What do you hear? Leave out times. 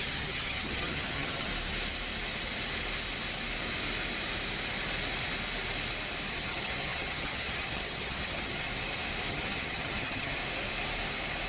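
Steady hiss of steam escaping from a standing steam locomotive, with the low running of T class diesel-electric locomotives moving slowly closer underneath.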